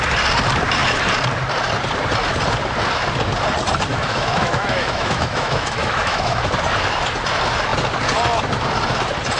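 Car of a 1902 side-friction wooden roller coaster running along its track: a steady rumble and clatter of its wheels on the wooden-track rails.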